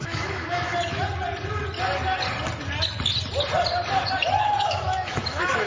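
Court sound of a basketball game in an empty arena: players and coaches shouting calls, with a basketball bouncing on the hardwood.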